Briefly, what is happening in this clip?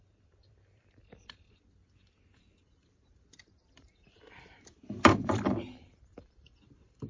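Scattered small clicks and taps of handling inside an aluminium jon boat.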